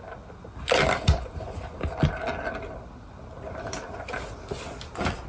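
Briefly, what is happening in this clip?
Plastic balls rolling and rattling around the tracks of a three-tier ball-track cat toy as a kitten bats at it, with irregular light clicks and knocks.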